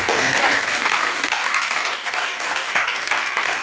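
Audience applauding: many hands clapping together, starting abruptly and carrying on steadily.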